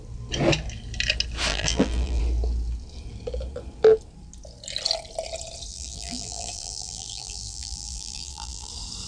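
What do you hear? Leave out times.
Dark fizzy soft drink poured from a bottle over ice cubes in a glass.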